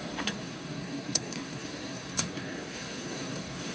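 Three light metallic clicks as a copper wire stirrer is picked up and set into a copper calorimeter, the third, about two and a half seconds in, the loudest.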